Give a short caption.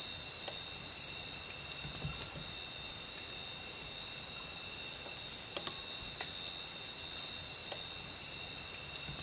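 Night-time forest insect chorus: crickets trilling in one steady high-pitched drone.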